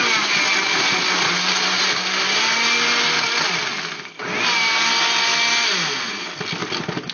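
Countertop blender running at high speed, blending a drink. It cuts out for a moment a little over four seconds in and starts again, its motor pitch shifting as it runs.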